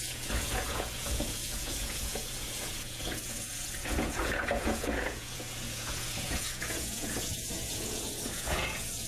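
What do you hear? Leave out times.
Kitchen tap running steadily into a stainless steel sink while raw green peanuts are rinsed and stirred by hand in a plastic colander, with scattered knocks and clatters of shells against the colander and sink.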